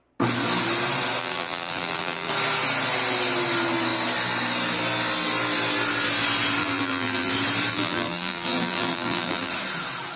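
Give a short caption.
Shop vacuum drawing sawdust up through a corrugated hose, a steady rush with a hum.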